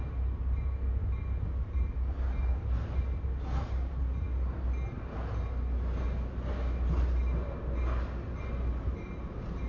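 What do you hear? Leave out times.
LIRR MP15AC diesel switcher locomotives hauling a ballast work train, approaching and passing close by: a continuous low diesel rumble with steel wheels on the rails.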